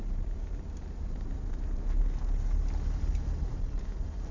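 Low, steady rumble of a car's engine and tyres, heard from inside the cabin as the car rolls slowly into a car park to park.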